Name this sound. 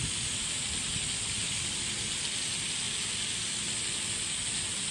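pinwheel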